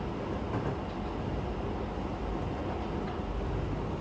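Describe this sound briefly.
Osaka Metro 24 series train with Hitachi IGBT inverter drive running between stations, heard from inside the car: a steady rumble of wheels on rail.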